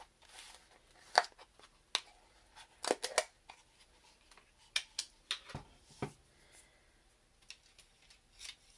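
Scattered light clicks and taps of craft supplies being handled on a work table, with a couple of duller thumps about six seconds in.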